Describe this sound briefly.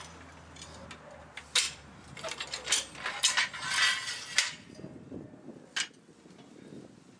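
Steel clanks, knocks and scrapes as a Hi-Lift farm jack is set into a welded steel winch mount and tipped back out, over a low steady rumble.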